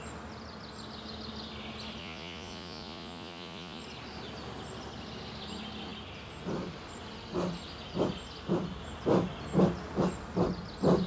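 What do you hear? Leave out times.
Steam locomotive starting off.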